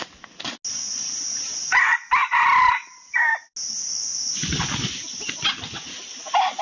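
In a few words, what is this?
rooster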